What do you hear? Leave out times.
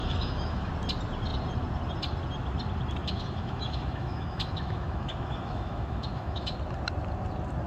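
Small songbirds singing and chirping in short high phrases.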